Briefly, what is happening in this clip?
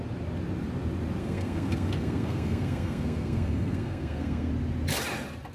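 A steady, low mechanical rumble from a running machine.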